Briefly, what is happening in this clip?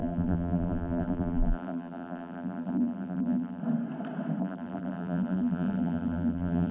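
Steady ice hockey rink noise during play.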